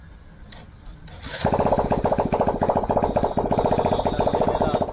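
Freshly rebuilt Bajaj Discover 150 single-cylinder four-stroke engine, wired straight to a battery on a stand, starting after a couple of light clicks and running with a fast, even beat of about ten pulses a second.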